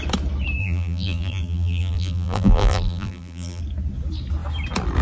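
A phone being handled and repositioned in its car mount, with scattered clicks and knocks over a low steady hum, and a few faint bird chirps from outside.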